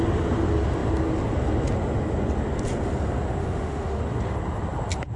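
Steady low rumble of wind on the microphone while a small spinning reel is cranked, with a few faint clicks.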